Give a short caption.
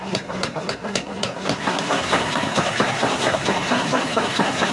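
Mechanical power hammer running and pounding with rapid, even blows over a steady machine hum, as a red-hot steel blank is forged between its dies.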